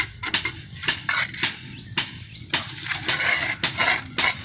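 Irregular sharp taps, knocks and scrapes of masonry work: hand tools and concrete blocks clinking against each other and scraping in mortar as blocks are laid.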